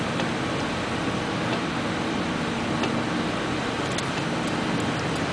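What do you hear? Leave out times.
Steady road noise inside a moving car on a wet highway: tyre noise and a low engine hum, with a few faint ticks here and there.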